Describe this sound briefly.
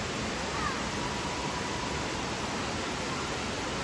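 Steady rushing of a curtain waterfall pouring into a pool.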